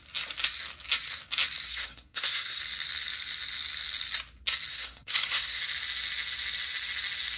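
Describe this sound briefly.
Hobbywing Fusion brushless motor driving an RC crawler's two-speed gearbox on the bench, the gears whirring with a light rattle.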